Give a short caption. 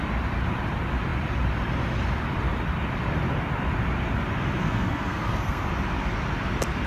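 Road traffic: a steady, continuous rumble of cars passing on the street.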